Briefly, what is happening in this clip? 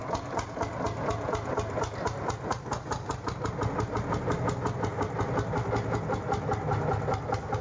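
Lanz Bulldog 35 hp tractor's single-cylinder two-stroke hot-bulb engine running with a steady, rapid thumping beat. It is back in running order after many years of standing still.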